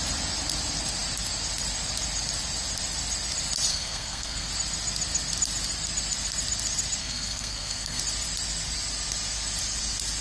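Wood fire burning in a steel fire ring, crackling with scattered sharp pops, the loudest about three and a half seconds in.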